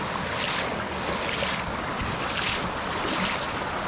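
Fast river water rushing steadily below a dam, the current running strong, with a soft rise and fall about once a second.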